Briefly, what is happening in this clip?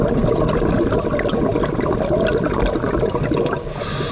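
Scuba regulator breathing underwater.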